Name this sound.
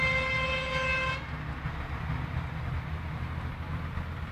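vehicle horn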